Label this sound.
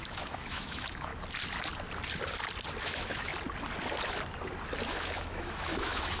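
wading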